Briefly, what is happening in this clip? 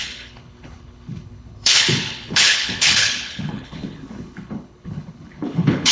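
Steel practice longswords clashing blade on blade, each strike sharp with a ringing tail.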